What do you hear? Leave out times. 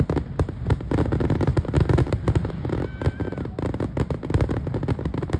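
Fireworks display.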